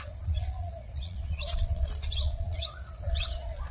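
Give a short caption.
Birds chirping.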